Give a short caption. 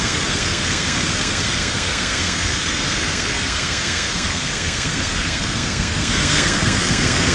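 Steady wash of ocean surf with wind buffeting the microphone.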